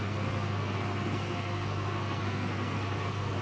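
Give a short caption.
Rice milling machinery, a polisher with its belt drives and blower fans, running with a steady droning hum.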